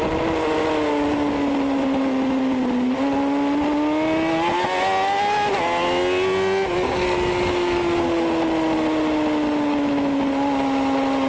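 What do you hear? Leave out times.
Kawasaki ZX-10R's inline-four engine at racing speed, its revs climbing and dropping sharply again and again as the rider changes gear.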